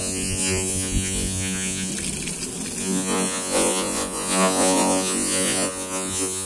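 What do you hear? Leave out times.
Water jet from a hose spraying against the metal front of a truck and splashing onto the ground below: a steady hissing gush with splatter.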